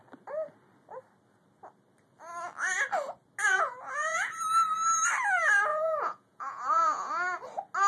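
Infant crying, fussing at not being held: a few faint whimpers and catches of breath, then loud wails that rise and fall from about two and a half seconds in, and one long held wail near the end.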